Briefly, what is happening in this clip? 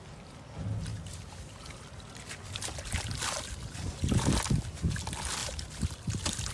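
Soaked sand-cement being crumbled by hand in a basin of water: water sloshing, trickling and splashing, with gritty crackling as chunks break apart.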